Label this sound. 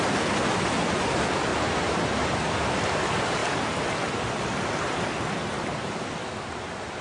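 ocean waves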